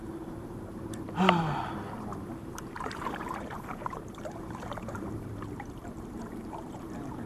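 Water lapping and small knocks against a kayak hull as it drifts, with one short sigh from the kayaker about a second in, falling in pitch.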